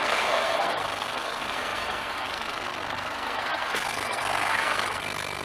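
London bus running, with its engine and road noise as a steady rushing. About three and a half seconds in, a steady high whine sets in and holds.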